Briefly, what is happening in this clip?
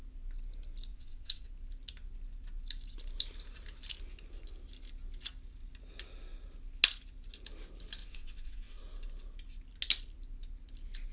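Light clicks and taps of plastic as an HO-scale model steam locomotive's body shell is handled and fitted back onto its chassis, with a few sharper clicks, over a steady low hum.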